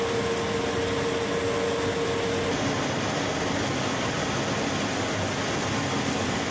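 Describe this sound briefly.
Steel coil slitting line running: a steady mechanical din of the uncoiler, feed rollers and rotary slitter knives as steel sheet unwinds and is cut into strips.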